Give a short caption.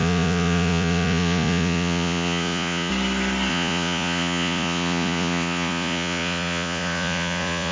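Honda Click 125 scooter's engine running on a chassis dyno. It runs steadily.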